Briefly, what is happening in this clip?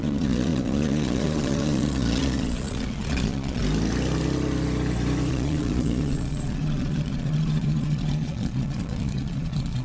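Historic GT racing car engines idling and running at low speed, with occasional revs and shifts in engine pitch as cars move through.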